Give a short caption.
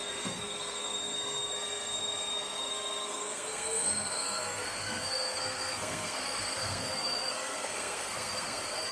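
Canister vacuum cleaner running with a steady motor whine over a rushing hiss.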